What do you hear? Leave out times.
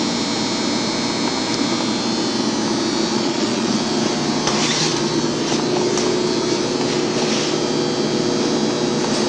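Steady hum and air noise of equipment-room machinery, with a few brief knocks or rustles.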